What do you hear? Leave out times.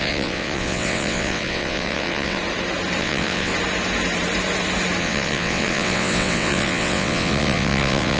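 Engine of a loaded palm-fruit truck pulling up a soft, muddy climb, growing louder as it comes closer.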